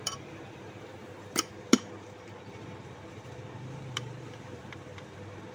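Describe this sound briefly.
Scattered sharp metallic clinks and taps, about seven in all, as metal filter parts are handled and fitted on a tractor's engine by hand.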